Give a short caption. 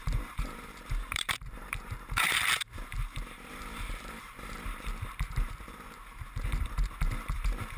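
KTM enduro motorcycle ridden over a muddy forest trail: engine and wind rumble on the microphone, rising and falling unevenly, with tyres working through mud and puddles.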